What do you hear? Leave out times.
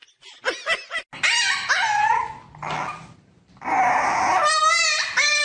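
A puppy yipping and whining.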